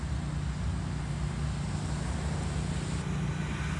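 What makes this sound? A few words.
lawn mower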